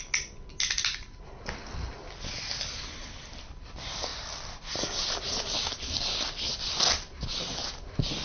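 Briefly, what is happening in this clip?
Crinkling and rustling of a diamond painting canvas and its plastic covering as it is handled and smoothed flat, on and off throughout.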